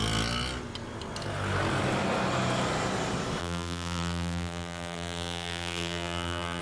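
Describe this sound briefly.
Busy city street traffic: engines of buses, cars and motorbikes running.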